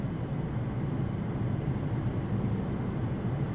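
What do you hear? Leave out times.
Steady, low rumble of road and engine noise from a moving car.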